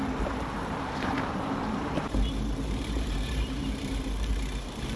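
Riding noise from a moving motor vehicle: a steady engine drone under heavy wind rumble on the microphone. About two seconds in, the hiss eases and the low rumble grows stronger.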